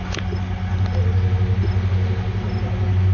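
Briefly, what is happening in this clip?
Furrion RV microwave running with a steady low electrical hum that pulses slightly, on a unit that runs but does not heat food.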